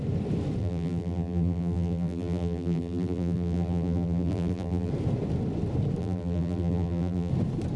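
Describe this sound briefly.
Heavy rain drumming steadily on a moving car's roof and windscreen, heard from inside the cabin, over the car's low road noise.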